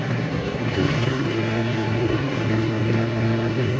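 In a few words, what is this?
lawn tractor engine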